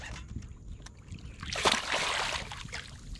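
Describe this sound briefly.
A hooked redfish splashing and thrashing at the surface beside a kayak as it is reeled in, in three bursts of splashing.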